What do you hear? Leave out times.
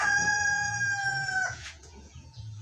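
A rooster crowing.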